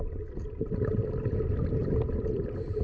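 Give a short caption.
Scuba diver breathing through a regulator underwater.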